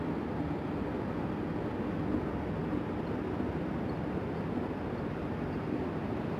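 Steady room hum and hiss, unchanging, with no distinct event standing out.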